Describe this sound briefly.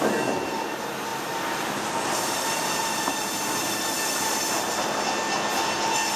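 A 6-foot double-cut band saw headrig running and sawing a log as the carriage feeds it through the blade: a steady mechanical whine over a rushing, rolling clatter, with a few short knocks.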